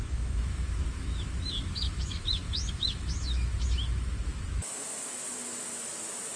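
A songbird sings a quick run of high, arching whistled notes over a low outdoor rumble. About four and a half seconds in, the sound cuts to a steady high hiss with a faint hum, and a single sharp click near the end.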